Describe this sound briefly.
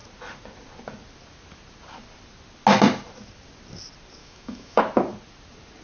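Hands handling a hard-shell knife presentation case and lifting a folding knife out of it. Faint rustles and small clicks.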